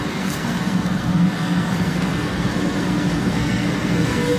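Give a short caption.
JR West 500 Series Shinkansen pulling away: a steady electric hum.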